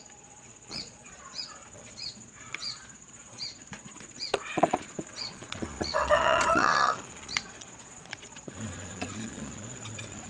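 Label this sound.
rooster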